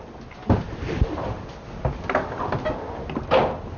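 Footsteps and a few scattered light knocks on a yacht's interior staircase over a quiet background.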